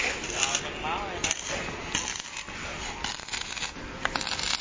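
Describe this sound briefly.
Several short, high, scratchy scraping strokes on a steel box-section beam while it is measured and marked by hand with a tape measure and marker.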